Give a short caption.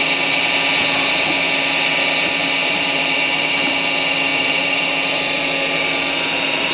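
Electric forge blower running steadily, a motor whine over rushing air, blowing a charcoal fire to heat a knife blade.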